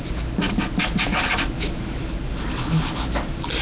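Handwriting on paper: a run of short scratchy writing strokes about half a second to one and a half seconds in, then a couple more near the end.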